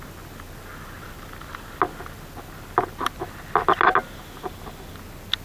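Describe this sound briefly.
Scattered sharp clicks and knocks of a baitcasting rod and reel being handled while a lure is worked.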